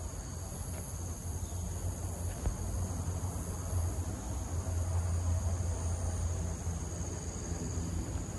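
Steady high-pitched drone of insects in tropical palm-estate undergrowth, over a continuous low rumble that swells a little midway.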